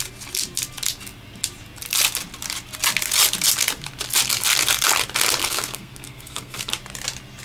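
Foil wrapper of a Panini Contenders Optic basketball card pack being torn open and crinkled by hand. It comes as a series of short, uneven rips and rustles over about six seconds, then goes quiet as the cards come out.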